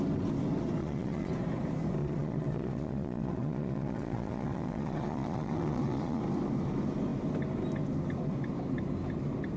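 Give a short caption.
Camper van driving slowly, heard from inside the cab: a steady low engine and road rumble.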